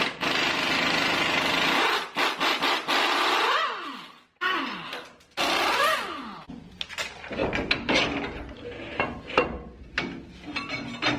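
Impact wrench hammering in several long bursts as it breaks loose and runs off the U-bolt nuts on a pickup's rear axle. Its motor pitch rises and falls each time the trigger is squeezed and let go. Sharper metal knocks follow near the end.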